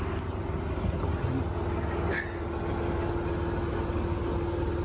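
A vehicle engine idling: a steady low rumble with an even, fine pulse and a steady hum over it.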